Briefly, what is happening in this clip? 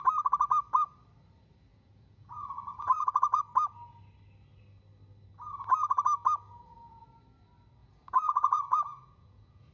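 Zebra dove cooing.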